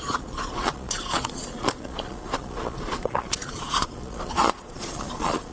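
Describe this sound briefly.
Freezer frost (powdery white ice) being bitten and chewed close to a lapel microphone: a dense run of irregular crunches and crackles, with a few louder crunches.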